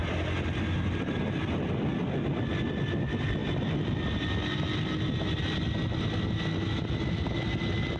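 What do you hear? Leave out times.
Honda CD 70's small single-cylinder four-stroke engine running as the motorcycle speeds up from about 40 to 60 km/h, with wind rushing over a hand-held microphone.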